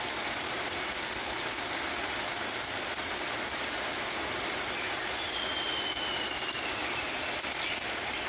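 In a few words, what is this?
hiss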